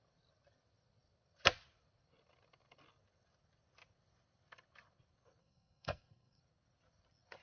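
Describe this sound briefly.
Machete chopping at a green bamboo pole: sharp woody knocks.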